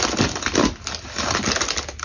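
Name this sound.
plastic bag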